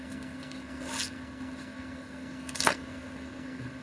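Light handling of a removed dive-watch rotating bezel ring and case: a faint rub about a second in, then one sharp click near three seconds, over a faint steady hum.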